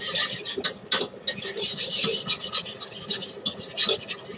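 Wire whisk scraping and rattling against a metal saucepan in quick, repeated strokes, stirring a thick flour-and-oil roux.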